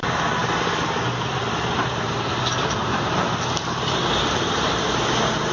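Road traffic with a motor vehicle's engine running close by. It gets louder about a third of half a second in and then holds steady.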